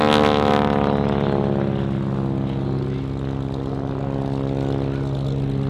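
Boeing Stearman biplane's radial engine and propeller at full power in a close pass, loudest about half a second in, the note falling as it moves away and then holding steady.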